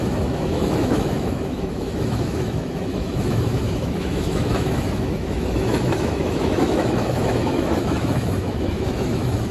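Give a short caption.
Freight train cars of tank cars and boxcars rolling past close by: a steady rumble of steel wheels on rail, with repeated clicking as the wheels cross rail joints and a faint steady tone over it.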